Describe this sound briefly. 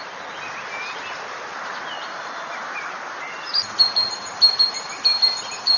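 Small songbirds chirping in quick repeated series of short high notes, over a steady background hiss.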